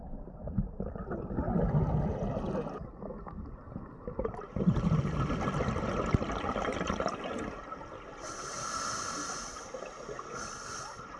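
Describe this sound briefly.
A scuba diver breathing through a regulator underwater.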